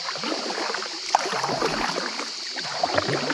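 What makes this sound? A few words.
kayak paddle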